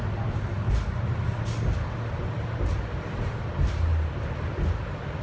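Cabin noise inside a 2000 Neoplan AN440A transit bus under way: a steady low rumble of engine and road with a hiss of tyre and wind noise over it, and a few brief rattles.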